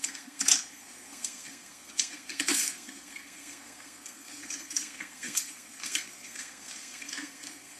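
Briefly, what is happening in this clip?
A nut driver working 7 mm bolts out of the dash: irregular light metallic clicks and clinks.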